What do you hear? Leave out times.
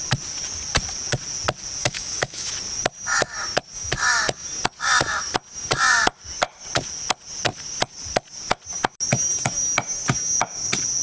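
Wooden pestle pounding sliced lemongrass and herbs in a wooden mortar.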